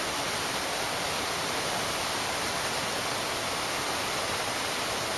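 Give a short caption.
Fountain jets spraying and splashing onto paving: a steady, even rush of water that does not change.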